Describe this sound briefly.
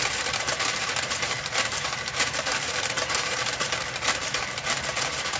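Brother KG-93E garter carriage working its way across a knitting machine's needle bed.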